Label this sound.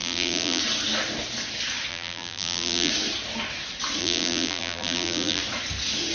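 water tap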